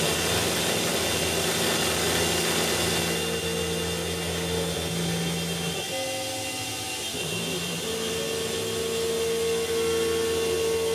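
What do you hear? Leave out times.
CNC milling machine running a quarter-inch ball end mill through 304 stainless steel.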